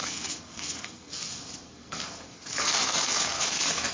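Clear plastic packaging bag crinkling and rustling as foam model-plane parts are handled and slid out of it, louder and busier from about three seconds in.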